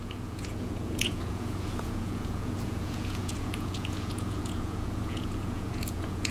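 Two-month-old puppy nibbling and mouthing a person's fingers: faint scattered clicks of small teeth over a steady low room hum.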